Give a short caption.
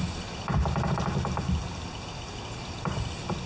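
MTD lawn tractor differential gears being turned by hand with the housing open, metal teeth clicking.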